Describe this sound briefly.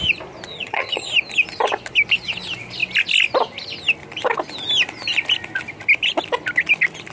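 Chickens feeding: a steady stream of quick, high, falling peeps.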